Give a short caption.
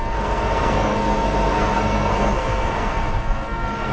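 Diesel engines of heavy construction machinery idling and running steadily, with a steady high whine over the engine noise.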